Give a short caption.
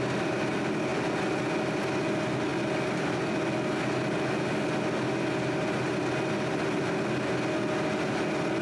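Steady drone of farm machinery running: a tractor and a Case IH 1660 combine harvesting corn alongside, heard from inside the tractor cab, with a steady whine over the engine noise.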